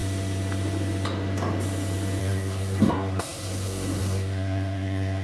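CNC router machinery and dust extraction running: a steady hum under a loud hiss of air. The hiss cuts out briefly twice, about one and two and a half seconds in, with a sharp knock at the second break.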